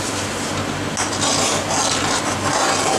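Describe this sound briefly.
A spatula stirs simmering milk and scrapes the bottom and sides of a metal pan as the milk reduces on a low flame. The scraping comes in irregular strokes, with a few light clicks of the spatula against the pan.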